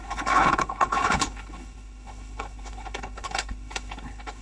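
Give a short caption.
Plastic Beta video cassette shell being handled and pulled apart.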